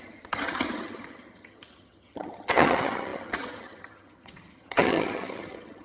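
A series of crunching steps, something being crushed underfoot: about five sudden crunches roughly a second apart, each trailing off in a crackle, the loudest about two and a half and five seconds in.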